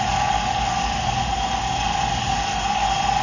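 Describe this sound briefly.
Smithy 1220 LTD combo mill-lathe running with a steady whine as its 3/16-inch end mill, fed by hand on the table, cuts into a metal plate in the vise.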